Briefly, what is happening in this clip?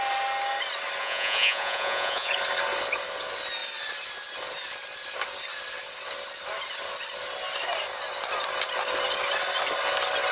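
A handheld power tool grinding metal: a constant scratchy hiss.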